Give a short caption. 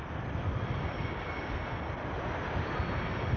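Diesel locomotive engine running with a steady low rumble while a rake of loaded coal wagons rolls along the track.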